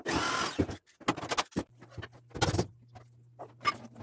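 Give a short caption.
Hand-tool work on a steel gate frame: short, irregular scraping and clattering noises.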